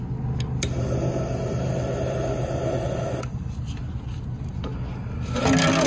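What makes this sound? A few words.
charcoal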